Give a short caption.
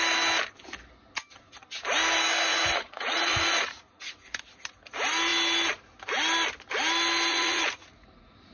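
Bosch GWB12V-10 12 V cordless angle drill, newly fitted with a replacement gearbox, run under no load in about seven short trigger pulls. Each run spins up quickly to a steady whine and stops, with short clicks in the gaps.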